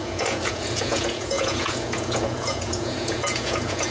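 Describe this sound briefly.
Hands kneading pork chops in a wet soy sauce marinade in a glass bowl: irregular soft squishes and small clicks, the meat and fingers now and then tapping against the bowl. A steady low hum runs underneath.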